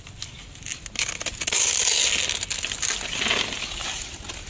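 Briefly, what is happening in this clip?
Stiff pineapple leaves rustling and crackling as a pineapple is worked free of its plant by hand.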